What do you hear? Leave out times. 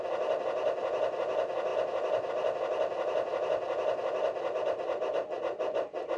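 Bachmann 1:20.3 two-truck Climax model locomotive running on rollers under DC power: its Soundtraxx Tsunami sound gives a steady, very rapid steam chuff over the whir of the geared drive.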